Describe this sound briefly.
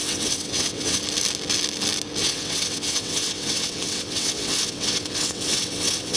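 Stick-welding arc from a 1/8-inch 7018 rod on an HTP Invertig 221 inverter in pulse mode (160 amps peak, DCEP, pulsing at 3 Hz), crackling steadily over a steady hum.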